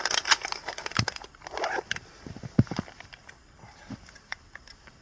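Rustling and clicking of a winter jacket as things are stowed at its front, then a few scattered soft knocks and one low thump as he crouches in snow, fading to quiet handling.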